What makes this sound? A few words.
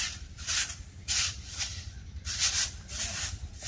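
broom sweeping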